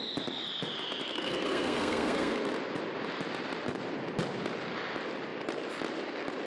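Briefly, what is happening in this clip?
Aerial fireworks display.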